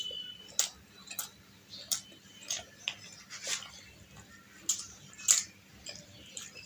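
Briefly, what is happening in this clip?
Close-miked wet chewing and lip smacking of puri soaked in masala egg gravy.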